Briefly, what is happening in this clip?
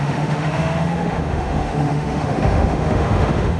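Snowmobile engine running hard at speed, heard from the rider's seat, mixed with a loud rushing hiss.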